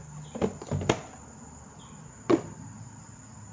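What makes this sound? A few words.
kitchen utensils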